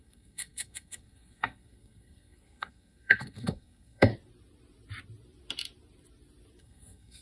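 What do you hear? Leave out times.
Paper being rubbed and handled while its edges are inked with a foam ink blending tool.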